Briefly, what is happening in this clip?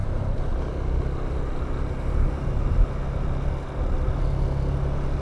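Motorcycle engine pulling away and accelerating.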